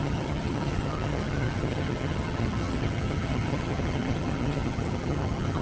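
Steady low mechanical hum over a constant background din, with no distinct knocks or voices.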